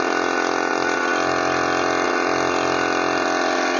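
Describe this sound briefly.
UM328 brushcutter engine running steadily with only slight changes in speed, spinning a 2.4 mm nylon trimmer line that cuts grass down to the soil.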